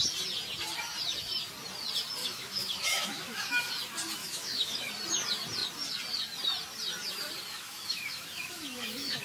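A busy chorus of many small birds chirping, short high chirps overlapping without a break, with one sharp click about three seconds in.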